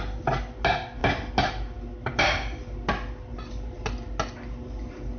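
Sharp taps and clicks of garlic cloves and a knife being handled on a wooden cutting board, about eight in quick succession over the first three seconds, then a few lighter ticks.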